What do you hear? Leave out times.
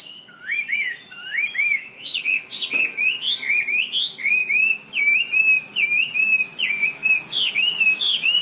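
Chinese hwamei (Garrulax canorus) singing.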